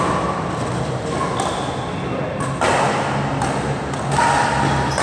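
Badminton rackets striking a shuttlecock in a doubles rally: four sharp hits, spaced a few seconds apart at first and then coming faster, echoing in a large hall.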